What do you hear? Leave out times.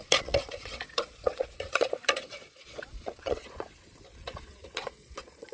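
A utensil stirring and scraping in a cooking pot.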